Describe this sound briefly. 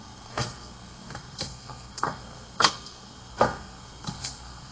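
Tiny finger BMX bike clattering against a wooden desktop.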